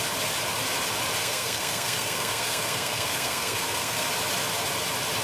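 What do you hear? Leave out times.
Gas-turbine engines of a tractor-pulling tractor running with a steady, loud jet-like roar and hiss.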